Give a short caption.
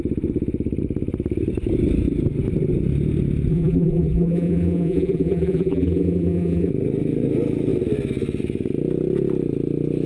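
Enduro dirt bike engine heard close up from the rider's helmet camera, running continuously with the revs rising and falling as it rides over rough off-road ground. Scattered knocks and clatter come from the bike over the terrain.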